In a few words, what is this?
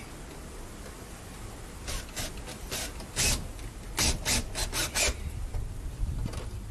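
wire scraping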